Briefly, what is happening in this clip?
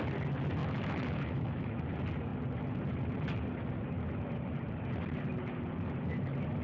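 City bus engine and road noise heard from inside the bus while it drives: a loud, steady low drone, with a few brief knocks or rattles along the way.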